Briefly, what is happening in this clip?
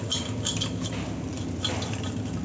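Popped popcorn sliding and tumbling out of an aluminium pressure cooker into a bowl: soft rustling with a few light clicks and taps spread through, over a steady low hum.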